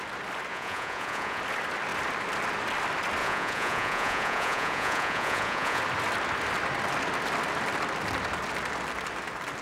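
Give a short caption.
Audience applauding.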